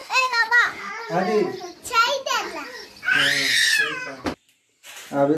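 A young girl's high voice talking, with one longer, higher call about three seconds in. The sound cuts out briefly near the end, and then a man starts speaking.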